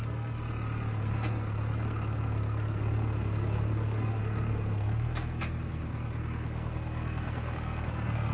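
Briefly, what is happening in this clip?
Farm tractor engine running steadily at low speed while its front loader handles a hay-ring feeder.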